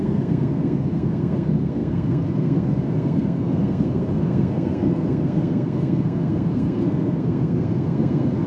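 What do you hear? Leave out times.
Steady in-cabin noise of a Boeing 737-800 on approach, heard from a window seat over the wing: rushing airflow and its CFM56-7B turbofan engines making a low, even rumble that does not change.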